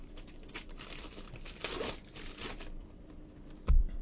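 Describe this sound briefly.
Foil trading-card pack wrappers crinkling and tearing as packs are ripped open by gloved hands.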